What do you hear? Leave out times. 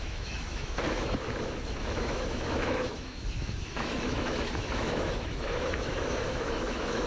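Canyon Torque CF 9 mountain bike riding downhill at speed on a dirt bike-park trail. The sound is a steady rush of tyres rolling over dirt and wind on the chest-mounted camera's microphone.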